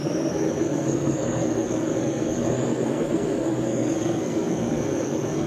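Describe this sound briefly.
Steady roar of turbine engines and rushing air inside an aircraft in flight, with a high turbine whine that wavers in pitch. The sound shifts abruptly several times.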